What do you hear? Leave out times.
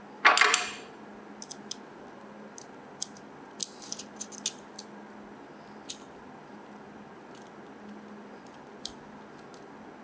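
Small clicks and clinks of metal screws, a screwdriver and hard plastic parts as a Tamiya Mini 4WD kit car is assembled by hand.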